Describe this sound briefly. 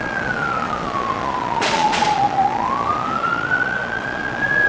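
Siren of a Mercedes-Benz Sprinter police van on wail: the pitch climbs quickly.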